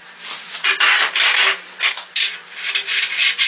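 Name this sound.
wood rasping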